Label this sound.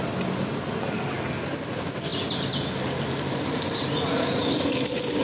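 bird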